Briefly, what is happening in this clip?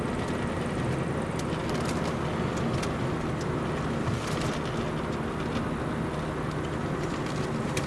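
Car engine and road noise heard from inside the cabin while cruising, the engine note rising and falling with throttle and speed.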